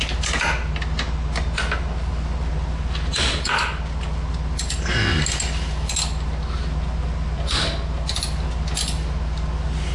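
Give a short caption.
Hand ratchet clicking in short, irregular runs as a socket and extension loosen the 12 mm front brake caliper bolts, with light taps of metal tools, over a steady low hum.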